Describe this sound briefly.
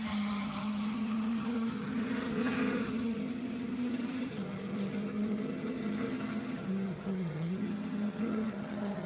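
Rally car engines at full stage pace, revving hard and dropping back again and again as the cars brake and accelerate through the bends.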